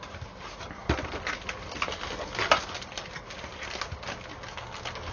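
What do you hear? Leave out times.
Hard plastic toy parts being handled, a scatter of small clicks and clatters with a few sharper knocks.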